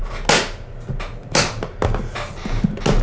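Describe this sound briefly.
A handful of sharp clacks of hard objects being handled on a desk: four loud ones.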